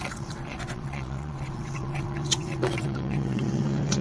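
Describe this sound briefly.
Close-up mouth sounds of a person biting and chewing fried chicken: irregular small crunches, clicks and wet smacks.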